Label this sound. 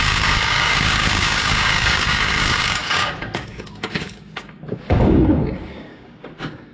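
impact wrench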